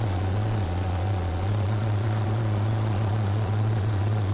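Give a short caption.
Cessna 172's piston engine and propeller droning steadily in flight, heard from inside the cabin.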